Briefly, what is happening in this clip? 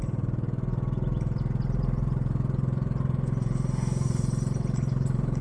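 Engine of a motorized outrigger boat (bangka) running steadily under way, heard from on board as a steady low hum.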